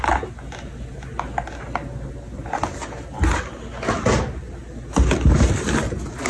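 Packaged snack boxes being handled and shifted inside a cardboard shipping box: scattered light taps, clicks and rustles of cardboard, busiest and loudest in the last couple of seconds.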